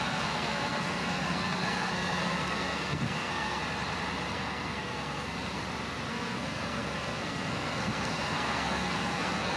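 Fire engine's diesel engine idling steadily, a constant low hum over a wide even noise.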